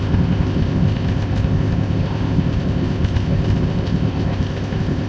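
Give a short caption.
Steady low hum and whir of a tornado lamp's small electric motor, spinning the liquid into a vortex.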